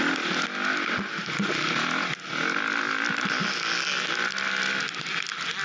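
Dirt bike engine running under load while riding, its pitch rising and falling as the throttle changes, with frequent sharp knocks and clicks from the bike working over rough, muddy ground.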